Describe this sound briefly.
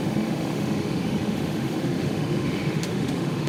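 Steady low background rumble, with a few faint clicks as plastic toy-truck parts are pressed together by hand.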